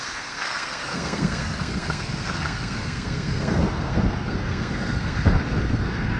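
Wind buffeting a GoPro action camera's microphone during a fast run down a groomed ski slope, mixed with the steady hiss and scrape of edges sliding on packed snow. A single brief knock about five and a half seconds in.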